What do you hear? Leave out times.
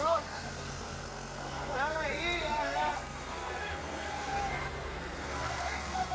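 Diesel tractor engines running steadily, chained back to back for a tug-of-war pull.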